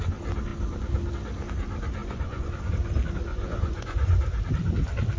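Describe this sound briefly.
A dog panting steadily as it walks on a leash, over a continuous low rumble.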